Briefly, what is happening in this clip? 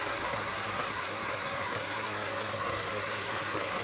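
Diesel locomotive engine running steadily while hauling a railcar at walking pace: a low engine hum under a steady higher-pitched whine.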